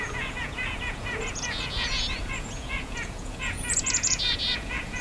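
Small songbirds chirping in a busy, continuous chorus of quick chirps, with short runs of high, thin notes about one and a half seconds in and again about three and a half seconds in.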